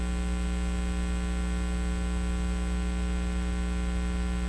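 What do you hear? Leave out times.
Steady electrical mains hum, buzzy with many overtones, with a faint high-pitched whine above it.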